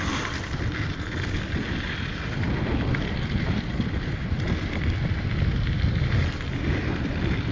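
A Diamondback Mission 2 mountain bike rolling fast down a dirt trail, with wind buffeting the microphone: a steady low rumble with small scattered clicks and rattles throughout.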